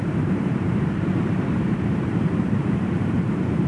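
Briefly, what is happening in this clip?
Ocean surf breaking on a sandy beach, heard as a steady low wash of noise with no single wave standing out.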